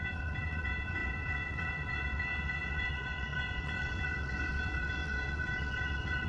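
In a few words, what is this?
train horn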